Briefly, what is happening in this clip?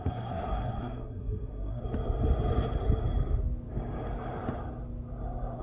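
A person breathing through the nose close to the microphone.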